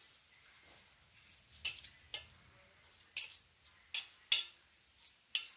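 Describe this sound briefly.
Spatula scraping and knocking against the side and bottom of a metal pot while stirring a thick egg masala, in short irregular strokes with a lull early on.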